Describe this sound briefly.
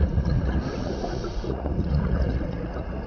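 Underwater scuba breathing: regulator hiss and gurgling exhaled bubbles.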